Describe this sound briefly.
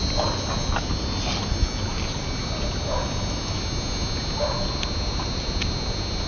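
A dog's paws sloshing and splashing in shallow water in a plastic tub, light and intermittent.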